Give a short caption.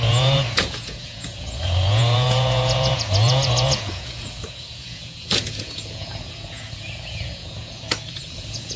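A small engine revved in short bursts, its pitch rising with each blip, in several groups of three or four. A few single sharp knocks fall between the groups.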